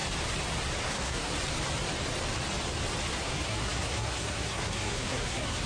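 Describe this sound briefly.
Steady recorded rain: an even, unbroken hiss with a low rumble underneath. It serves as the masking track of a subliminal recording.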